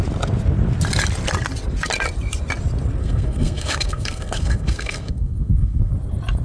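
Split wooden kindling sticks clacking and scraping against each other as they are stood up by hand into a fire lay: a run of light knocks, busiest between one and three seconds in, then thinning out.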